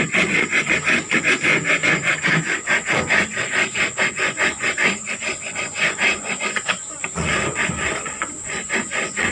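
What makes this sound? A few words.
hand file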